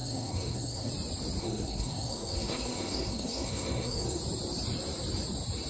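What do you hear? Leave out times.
Steady high-pitched insect chorus.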